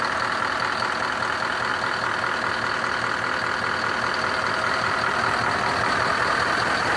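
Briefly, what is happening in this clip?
Scania R500 truck's V8 diesel engine idling steadily.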